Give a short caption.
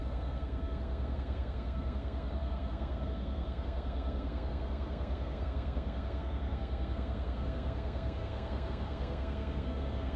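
Helicopter in flight heard from inside the cabin: a steady, loud low rotor drone with a few steady whining tones above it.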